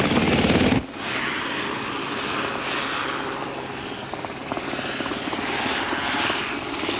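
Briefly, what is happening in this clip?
Steady helicopter engine and rotor noise.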